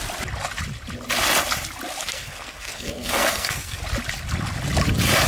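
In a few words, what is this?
water splashing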